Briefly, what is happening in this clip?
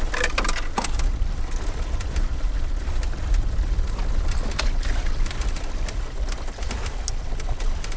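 Small Mercury outboard motor running at trolling speed, pushing an aluminium dinghy along with a steady low rumble.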